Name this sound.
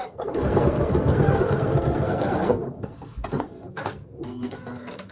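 sewing machine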